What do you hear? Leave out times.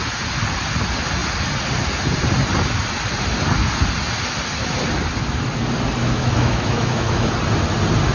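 Steady rush of a large waterfall heard close up from behind its falling curtain: water crashing into the plunge pool and a hiss of spray, with a low rumble that comes and goes.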